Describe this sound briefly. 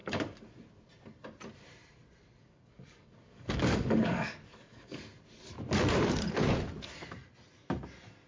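Interior doors being thrown open and banging: a few light knocks.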